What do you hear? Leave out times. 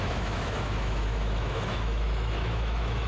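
Busy road traffic.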